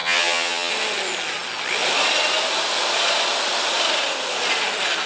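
Corded electric drill with a long bit boring down through the lifter bore into the valve guide of a Model T Ford engine block. It starts a moment in, runs up in pitch about two seconds in, and winds down near the end.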